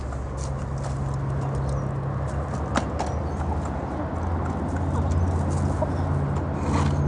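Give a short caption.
Domestic hens clucking and pecking at grain in a bowl riding on a toy remote-control car, their beaks tapping in scattered clicks.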